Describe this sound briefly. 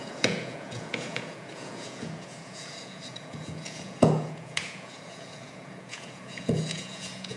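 Scattered light knocks and taps from hands and a rolling pin working bread dough on a countertop, about a dozen in all.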